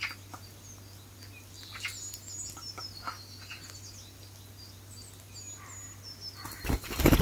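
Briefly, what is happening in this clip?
Grey-headed woodpecker pecking at suet in a wire feeder: faint, irregular soft taps.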